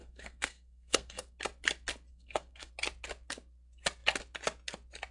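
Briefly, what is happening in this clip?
Tarot deck being shuffled by hand.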